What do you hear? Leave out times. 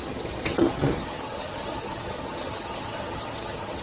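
Veggie chicken nuggets sizzling steadily in oil in a frying pan.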